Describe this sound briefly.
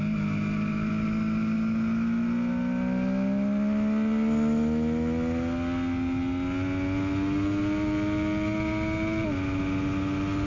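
Triumph Daytona 675R's inline three-cylinder engine heard on board at speed, its pitch climbing and falling in long sweeps as the bike accelerates and slows through the corners, with a couple of abrupt pitch steps at gear changes. Steady rushing noise underneath.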